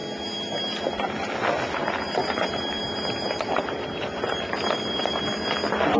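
Converted electric Jeep moving under electric power: a faint steady high whine, with scattered light clicks and ticks and no engine sound. It cuts off abruptly near the end.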